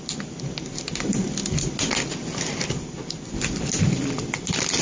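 Foil wrapper of a Pokémon XY Steam Siege booster pack crinkling and crackling in the hands as it is pulled at to be torn open, a stubborn pack that resists opening. The crackles are sparse at first and grow busier and louder near the end.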